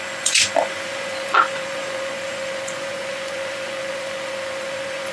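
Recording background noise: a steady faint hum at one fixed mid pitch over a low hiss, with two short clicks about half a second and one and a half seconds in.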